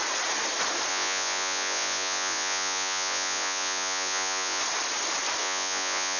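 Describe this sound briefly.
Rushing water from a stream and waterfall: a steady, loud, bright hiss that never lets up.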